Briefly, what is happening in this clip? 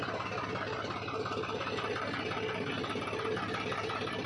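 Small motor running steadily and faintly, with a fast, even buzz.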